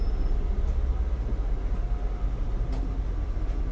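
Inside a moving MAZ city bus: a steady deep engine and road rumble, with a few short rattles.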